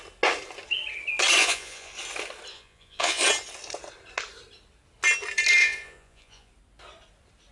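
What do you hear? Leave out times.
Smouldering, half-charred dry banana peels being flipped and scraped with a wooden stick on an iron sheet.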